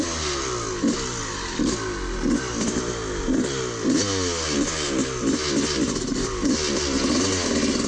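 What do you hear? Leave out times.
Dirt bike engine being ridden hard, its pitch rising and falling over and over with throttle and gear changes, over the noise of the ride.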